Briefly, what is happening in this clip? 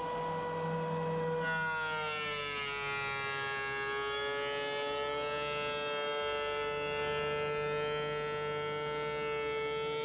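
DeWalt DW735 thickness planer running with a steady high whine.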